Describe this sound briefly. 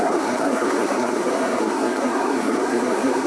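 Safari game-drive vehicle's engine idling with a steady low hum.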